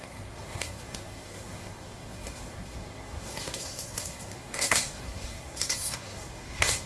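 Handling noises from a paper-covered cardboard box as small items (a medicine bottle, tablet strips) are set into its compartments: scattered light rustles and taps, with two sharper clicks about four and a half and six and a half seconds in.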